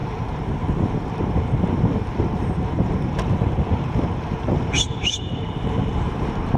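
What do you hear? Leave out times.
Steady rushing wind and tyre noise of a road bike riding through a road tunnel, with wind buffeting the microphone.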